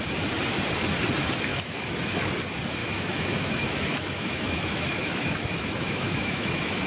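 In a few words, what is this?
wind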